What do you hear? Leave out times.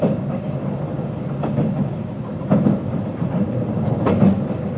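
JR West 221 series electric train running at speed.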